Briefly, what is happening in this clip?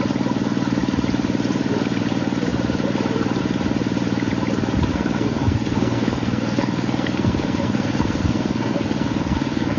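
Steady low rumble of outdoor background noise, even throughout with no distinct calls.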